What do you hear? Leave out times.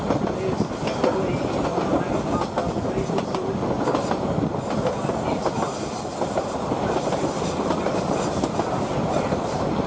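Queensland Rail 2000 class rail motor under way, its wheels clattering over the rail joints.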